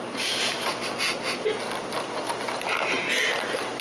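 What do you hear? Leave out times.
Kittens batting a tiny woven basket across a hardwood floor.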